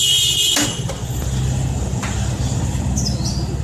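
Mitsubishi Strada L200 pickup's engine running steadily with the hood open, a low even hum. A loud, brief high-pitched hiss comes just after the start and lasts about half a second.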